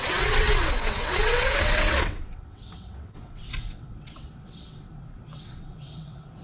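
A small electric motor whirs for about two seconds, its pitch dipping and then rising, then cuts off. It is followed by faint handling noises and a few light clicks.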